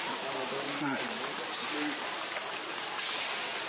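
Steady buzzing chorus of insects, with one short loud vocal call about a second in and a fainter, shorter one just under a second later.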